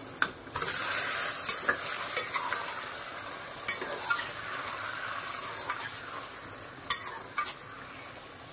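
Raw beef liver pieces landing in hot mustard oil with fried onions, a loud sizzle starting about half a second in and slowly dying down as the cold meat cools the oil. A metal ladle stirs through the pot, with a few sharp clicks and knocks against the metal.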